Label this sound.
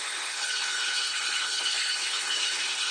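electric drill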